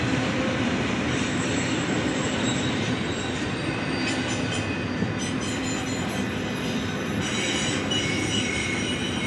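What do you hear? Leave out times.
Double-stack intermodal freight train rolling past close by.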